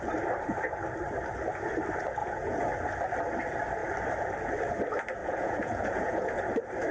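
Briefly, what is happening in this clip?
Muffled underwater pool sound heard from a submerged camera: a steady rushing and bubbling wash with splashes from swimmers moving through the water.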